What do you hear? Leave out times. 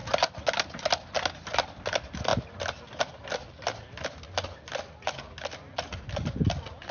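Hooves of two draft horses clip-clopping on asphalt as they pull a wagon, a quick, even train of hoof strikes that grows fainter as the horses move away.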